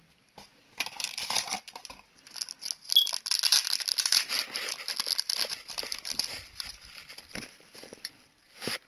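Shiny foil wrapper of a can badge crinkling and rustling as hands handle it, with a short click near the end.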